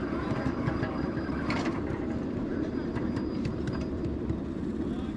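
Ridable miniature train rolling along the track: a steady low rumble of wheels on rail with a few light clicks.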